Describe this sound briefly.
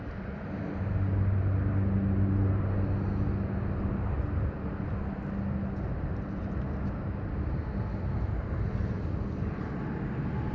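Steady low engine drone over a rushing background noise.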